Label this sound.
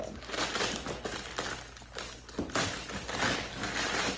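packing paper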